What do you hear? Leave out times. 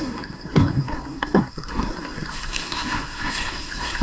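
Knocks and water sounds from a fishing kayak on a lake: irregular thumps against the hull.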